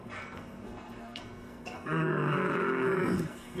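A toddler making a loud, held vocal noise at one steady pitch, starting about halfway through and lasting about a second and a half.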